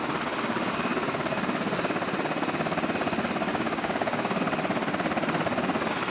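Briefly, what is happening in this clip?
Navy MH-60 Seahawk helicopter running with its rotors turning, a steady rotor and turbine noise.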